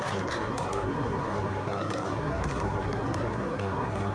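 Light plastic clicks and taps from small plastic miniature doll chairs being picked up and handled, in irregular clusters over a steady low hum.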